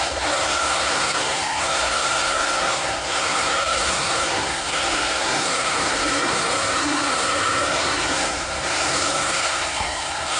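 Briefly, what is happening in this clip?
Ego CSX5000 cordless electric chainsaw, fitted with a .325 7-tooth rim sprocket for lower chain speed and more torque, cutting through a large log under load. The motor's whine dips in pitch and recovers several times as the chain is leaned into the wood.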